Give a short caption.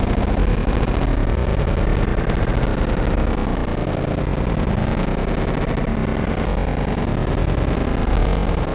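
Steady low rumble of distant city traffic, with no distinct events standing out.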